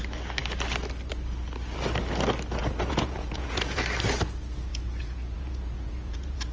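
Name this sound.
plastic bag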